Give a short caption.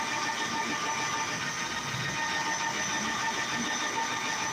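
Cordless drill spinning a circular saw's armature while a needle file is held against its copper commutator to clean the burnt bars.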